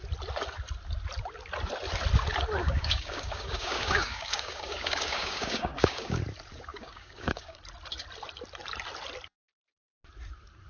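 Shallow muddy water splashing and sloshing irregularly as a person wades through it and grabs at fish with bare hands. A brief gap of total silence near the end.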